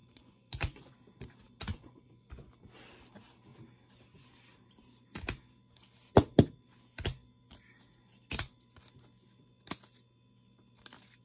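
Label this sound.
card toploader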